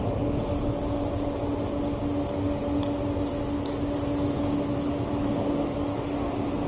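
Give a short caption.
Jet airliner engines running steadily at low taxi power across the airfield: an even rumble with a steady low hum.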